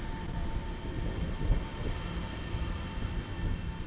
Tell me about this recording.
Train traveling through, in the station platform